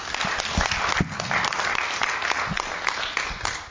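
Audience applauding: many hands clapping irregularly, thinning out near the end.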